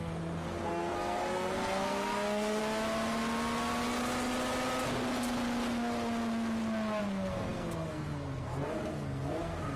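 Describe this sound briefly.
Lotus Elise race car's four-cylinder engine at full racing effort, heard from inside the cockpit. Its note climbs through the revs and drops sharply at each gear change.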